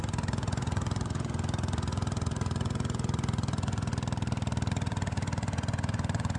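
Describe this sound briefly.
Vikyno RV125-2 hand tractor's single-cylinder diesel engine running steadily under load while its cage wheels churn through a flooded paddy field.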